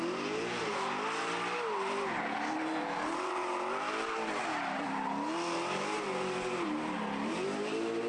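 Drift car engine revving up and down, its pitch rising and falling every second or two, over a steady haze of tyre squeal.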